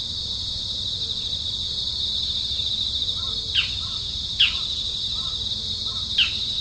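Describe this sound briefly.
Outdoor ambience: a steady, high-pitched drone of insects.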